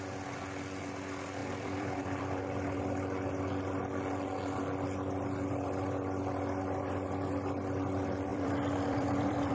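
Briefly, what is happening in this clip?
MD 500-series light helicopter running on the ground with its rotor turning.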